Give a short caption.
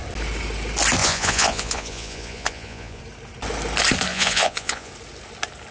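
Car tyre rolling slowly over plastic bottles and balloons full of water beads, crushing them in a series of sharp plastic cracks and splats over a low rumble of engine and tyres.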